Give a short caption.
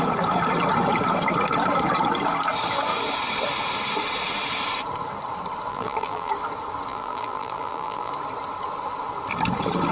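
Scuba diver breathing through a regulator underwater: a gurgling rush of exhaled bubbles.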